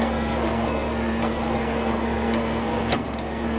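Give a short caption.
Tow truck engine running steadily while it drives a winch pulling a stuck box truck out of a ditch, a constant mechanical drone with a held tone.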